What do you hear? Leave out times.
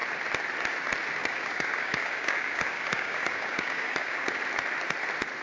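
Audience applauding steadily: many hands clapping at once in a dense, unbroken clatter.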